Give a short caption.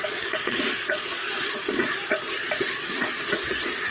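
Sliced onions frying in hot oil in a clay pot, sizzling loudly, while a utensil stirs them with repeated scraping clicks against the pot.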